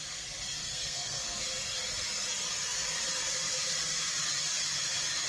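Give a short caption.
Bulleid West Country class steam locomotive 34092 City of Wells coming alongside the platform with steam hissing. The hiss grows steadily louder.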